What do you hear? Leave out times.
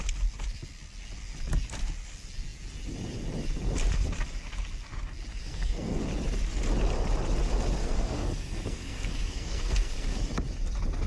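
A YT Capra enduro mountain bike running fast down a dirt and rock trail: tyres rolling over dirt and stones while the chain and frame rattle, clattering harder in several rough stretches. Wind buffets the action camera's microphone throughout with a steady low rumble.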